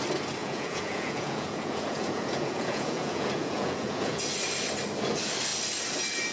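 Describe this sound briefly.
Passenger coaches rolling across a steel deck girder bridge, with a steady rumble and clatter of the wheels on the rails.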